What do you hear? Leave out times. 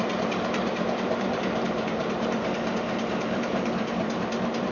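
Australian National GM-class diesel-electric locomotives running steadily at idle.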